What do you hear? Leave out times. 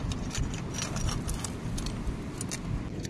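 A small metal shovel and scraper raking and scooping charcoal embers and small stones in a stone fire pit, a quick run of scrapes and light metallic clinks.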